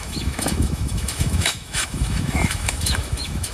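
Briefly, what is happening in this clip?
Scattered knocks and clatter of hard objects being handled on a brick patio.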